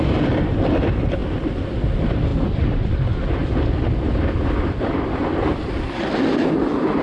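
Wind buffeting the microphone of a snowboarder's action camera, over the hiss and scrape of a snowboard sliding on packed snow. The wind rumble drops off about six seconds in as the board slows, leaving the scraping of the snow.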